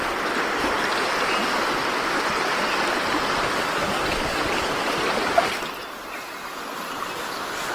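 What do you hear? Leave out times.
Steady rush of a shallow, rocky river's rapids and riffles.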